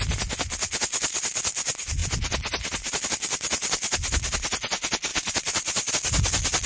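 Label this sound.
clicking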